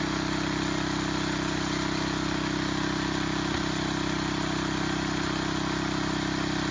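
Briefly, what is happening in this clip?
Small gasoline engine of a homemade band sawmill running at a steady speed, driving the band blade through a palm stump.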